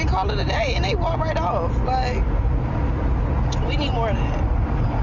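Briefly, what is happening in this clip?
A voice going on continuously over a steady low rumble of a car cabin.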